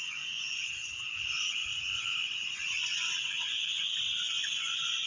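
Chorus of frogs and insects calling from the ponds and paddies: a steady high trill, with shrill high-pitched bursts coming and going every second or so. Underneath is a low irregular rumble.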